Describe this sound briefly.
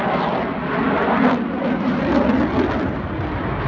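Eurofighter Typhoon's twin EJ200 turbofan engines: loud, continuous jet noise as the fighter flies overhead, its pitch wavering and bending as it moves across the sky.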